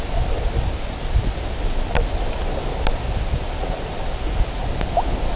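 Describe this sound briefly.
Sea water sloshing and gurgling close to the microphone, over a low rumble, with a few sharp clicks scattered through.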